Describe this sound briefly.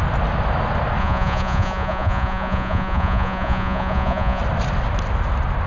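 An English Pointer and a cocker spaniel running and playing on grass: paw thuds and scuffles over a steady low rumble.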